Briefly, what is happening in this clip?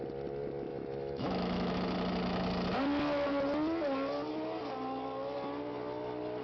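Sport motorcycle engine revving at a drag strip start line.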